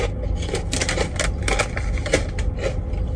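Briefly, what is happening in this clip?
Someone chewing crunchy chips close to the microphone.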